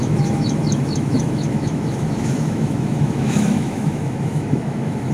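A vehicle travelling along a road: steady low engine and road rumble with wind noise. A quick run of short high chirps sounds over it in the first two seconds.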